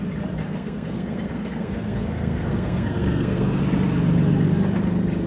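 An engine running steadily, swelling slightly louder toward the later part and easing off near the end.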